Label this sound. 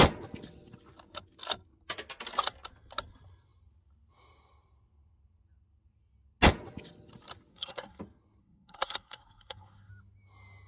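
rifle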